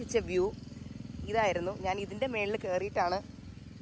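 A woman talking in short phrases, which the recogniser did not write down, over a steady low engine-like drone.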